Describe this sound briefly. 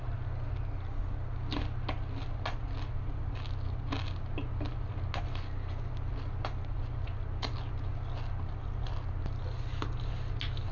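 Chewing and crunching of shell-on mala shrimp.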